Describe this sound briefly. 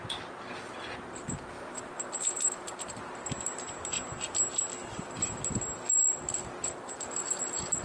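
Small steel parts (bolts, nuts, washers) clinking and rattling in the hands as they are fitted to a truck frame's rear suspension mount.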